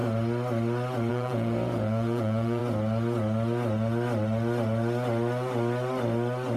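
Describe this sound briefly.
Small walk-behind stump grinder's chainsaw-style petrol engine running at high revs under load as its cutting wheel grinds into a stump. The engine note holds steady with a slight, rhythmic waver in pitch as the wheel bites.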